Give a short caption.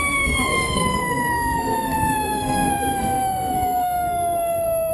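Fire truck siren sounding while the truck drives.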